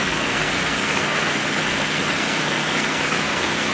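Steady rush of river water spilling over a low weir.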